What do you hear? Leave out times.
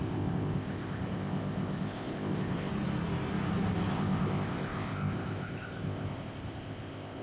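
Airbus A320 airliner's jet engines landing.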